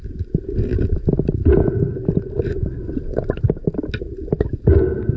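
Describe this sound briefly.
Muffled underwater sound picked up through a camera housing.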